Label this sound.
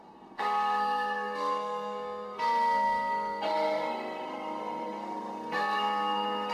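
church bell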